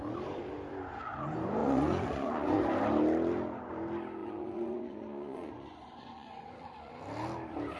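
Car engines revving hard and tyres squealing as cars spin donuts. The pitch climbs in rising sweeps in the first few seconds, then a long steady screech is held through the middle.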